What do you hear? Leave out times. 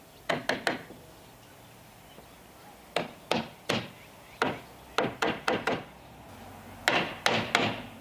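Hammer knocking on an elm wood frame, driving mortise-and-tenon joints home with sharp wooden knocks in irregular clusters of two to five quick blows.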